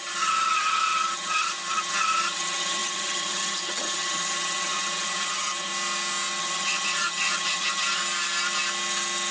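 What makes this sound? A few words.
wood lathe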